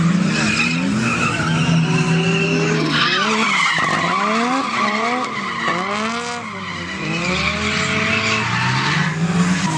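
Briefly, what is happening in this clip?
Drift cars sliding sideways through a corner: engines revving up and down over and over as the drivers work the throttle, with tyres squealing and skidding.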